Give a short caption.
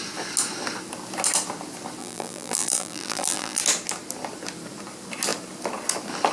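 Hand screwdriver starting a small screw into the arm of an Eames Lounge chair: a string of light, irregular clicks and ticks as the screw is turned by hand.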